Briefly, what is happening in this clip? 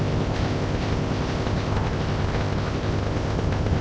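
Motorcycle on the move: wind buffeting the microphone over the engine, a steady, loud, unbroken noise.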